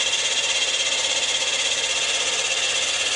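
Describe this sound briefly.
Rottler F90Y CNC machine milling the firedeck of a Caterpillar 3500 engine block with an end mill, a steady cutting noise with a high-pitched whine, as it machines around the water holes for repair.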